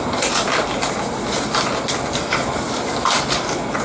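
Close-miked chewing and crunching of crisp fresh lettuce as bites are taken from a burger wrapped in lettuce leaves instead of a bun: irregular crunches, the loudest a little over three seconds in.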